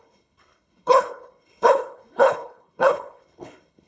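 Small curly-coated dog barking excitedly at its people coming back: after a short pause, four sharp barks about half a second apart, then a fainter fifth near the end.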